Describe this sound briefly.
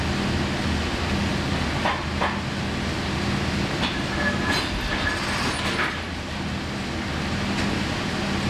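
Vinyl heat sealer with turntable running on a workshop floor: a steady mechanical drone with a constant low hum.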